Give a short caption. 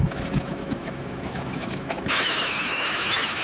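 Wire-feed welding arc crackling in irregular runs on steel tubing.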